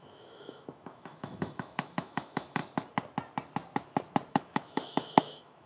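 Old Bay seasoning tin with a plastic shaker lid shaken over a plate: a faint, even run of light taps, about five a second, lasting about four seconds.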